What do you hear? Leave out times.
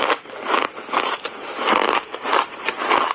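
Mouthfuls of crunchy blended shaved ice being bitten and chewed, a dense run of irregular crunches.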